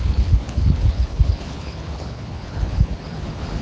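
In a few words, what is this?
wind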